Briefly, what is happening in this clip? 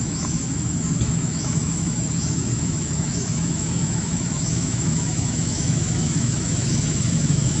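Steady low rumble of outdoor background noise.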